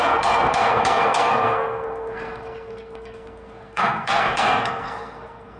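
Hammer blows on the brass magnetic cylinder protector of a security-door lock in a break-in test: six quick metallic strikes, about three a second, then a pause and three more a little after three and a half seconds in. A ringing metal tone hangs on between the bursts.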